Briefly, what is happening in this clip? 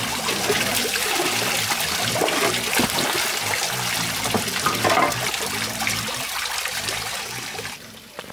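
Water running and trickling.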